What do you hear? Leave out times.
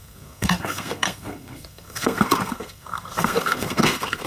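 Cardboard packaging rustling and scraping as a gaming headset is worked out of its folded paper insert.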